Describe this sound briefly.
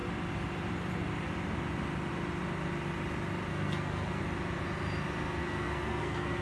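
Diesel engines of port cranes and heavy vehicles running steadily.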